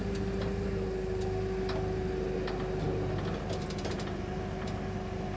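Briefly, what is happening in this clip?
Dump hoist's hydraulic pump motor running steadily as it raises the flatbed's dump bed, with a few faint clicks over the hum.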